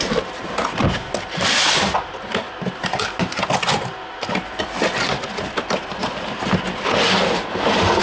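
Cardboard box being opened by hand: flaps bending and rubbing with scattered taps and scrapes. Near the end, a longer scraping rush as a hard plastic tool case slides out of the box.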